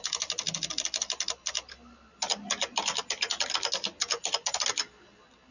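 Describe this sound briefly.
Typing on a computer keyboard: two quick runs of keystrokes.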